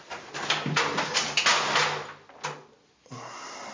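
A run of knocks and a clatter of hard equipment being dropped, over about two seconds; it sounded expensive.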